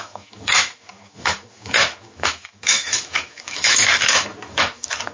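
Plastic Raspberry Pi case parts being handled and pushed together by hand: a string of separate sharp clicks and taps, about a dozen, irregularly spaced.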